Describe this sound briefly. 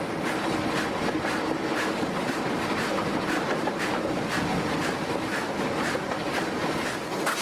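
Steam-hauled train running at speed, heard from an open carriage window behind the three-cylinder Bulleid West Country Pacific 34046 Braunton: a fast, even beat over the steady noise of wheels on rails.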